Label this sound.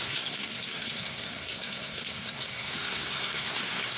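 frying food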